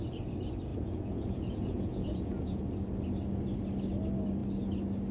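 Cabin noise of a PAZ-320302 bus driving at speed: steady engine and road rumble, joined by a steady hum about three seconds in. Faint high-pitched chirping squeaks are scattered throughout.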